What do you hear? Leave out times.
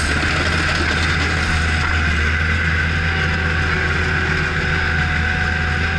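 Bobcat skid-steer loader's diesel engine running steadily while plowing snow, heard from the cab, with a few short knocks scattered through.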